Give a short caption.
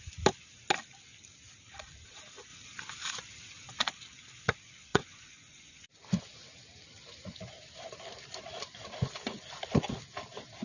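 Wood embers and fire-roasted coconuts crackling, with many sharp, irregular pops and a faint sizzle.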